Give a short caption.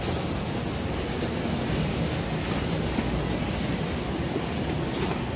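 Shopping cart rolling along a hard floor, its wheels and wire basket rattling steadily, with a few sharper clicks.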